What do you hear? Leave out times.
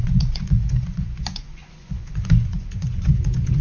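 Typing on a computer keyboard: irregular key clicks over dull low knocks, in uneven spurts with short pauses.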